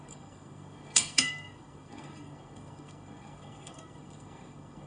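A metal utensil clinks twice against a ceramic plate or bowl, two sharp ringing strikes close together, followed by a few faint taps, over a faint steady hum.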